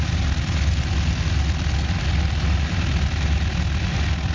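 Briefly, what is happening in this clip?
Junkers Ju 52/3m's three BMW 132 nine-cylinder radial engines idling on the ground: a steady low rumble.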